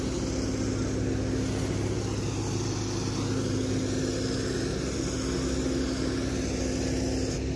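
Diesel engine of road-paving machinery running steadily, a constant-pitch hum with no change in speed. The hiss above it drops away just before the end.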